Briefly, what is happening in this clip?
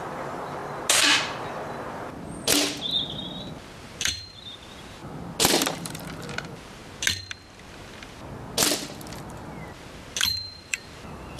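BSA Mark IV Super Meteor spring-piston air rifle in .22 firing pellets into a CD in its case.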